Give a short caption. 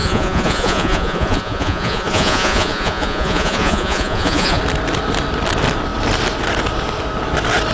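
Wind buffeting the microphone and choppy water splashing against the hull of a small electric boat under way, with a steady whine from its electric motor.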